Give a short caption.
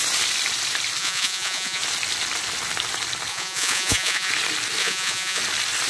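Marinated catla fish pieces sizzling and frying in hot oil in a kadai.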